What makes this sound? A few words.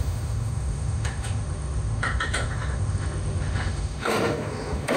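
hammer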